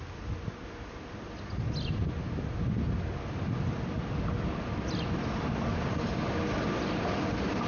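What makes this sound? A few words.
train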